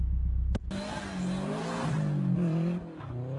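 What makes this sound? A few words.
car engine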